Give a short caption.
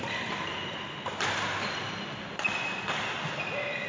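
Badminton rally.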